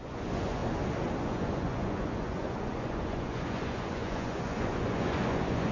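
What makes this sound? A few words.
noise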